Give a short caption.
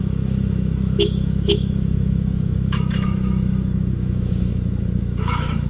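Motorcycle engine running through an aftermarket TZM Project exhaust while the bike is ridden at low speed.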